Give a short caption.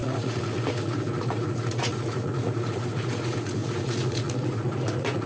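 Bubble wrap and packing tape being pulled and peeled off a parcel by hand.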